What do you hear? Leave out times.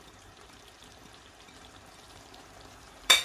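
Pot of meat and potato filling bubbling on the stove.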